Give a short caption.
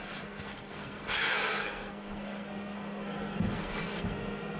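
A steady low machine hum inside a camper.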